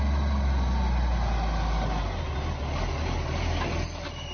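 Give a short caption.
Side-loader garbage truck's diesel engine revving to drive the hydraulic lifting arm.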